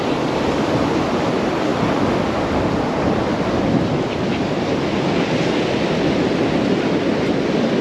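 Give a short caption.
Steady wash of sea surf with wind blowing on the microphone.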